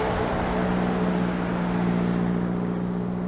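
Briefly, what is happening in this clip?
Heavy semi-trailer trucks hauling race car transporters drive past one after another, their diesel engines running under load over loud tyre and road noise.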